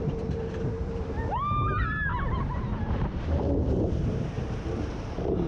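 Log-flume boat running down the water slide: wind rushing over the microphone and water rushing beneath the boat, ending in a heavy splash at the bottom. A rider lets out a rising scream about one and a half seconds in.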